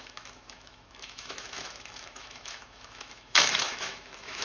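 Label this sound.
plastic bag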